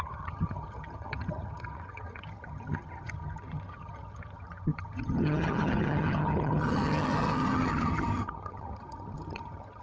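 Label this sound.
scuba bubbles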